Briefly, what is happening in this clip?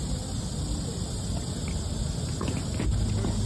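Steady high-pitched chorus of crickets on a summer night, with a few sharp taps.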